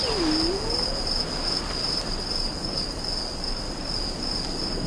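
Steady high-pitched chirring of insects over quiet outdoor ambience, with a short low sliding hum in the first second.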